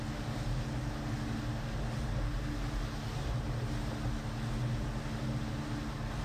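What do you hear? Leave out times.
Motorboat running at speed: a steady engine drone under loud rushing wind and water from the hull and wake.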